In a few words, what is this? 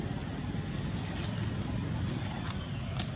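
ambient noise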